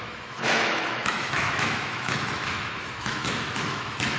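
Basketball being dribbled on a gym floor: a run of uneven bounces, about two a second, each with a short echo off the large hall.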